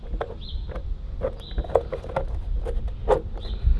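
Rubber hose being pushed and worked into a plastic car-dryer blower: a run of irregular plastic clicks and knocks, with short high squeaks recurring about once a second.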